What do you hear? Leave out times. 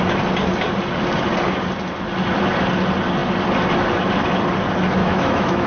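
Steady roar and hum of a commercial gas wok range and kitchen ventilation, with light scrapes and clinks of a steel ladle in the oiled wok.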